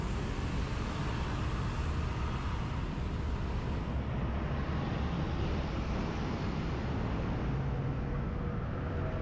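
Steady road and traffic noise from a motorcycle riding along a busy city street, with cars and buses passing close by.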